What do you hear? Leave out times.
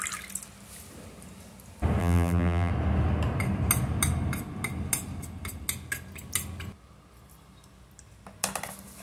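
A metal spoon stirring cornstarch into water in a glass bowl.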